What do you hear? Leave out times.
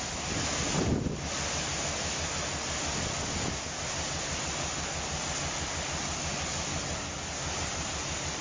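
Steady rushing of a ferry's churning propeller wash.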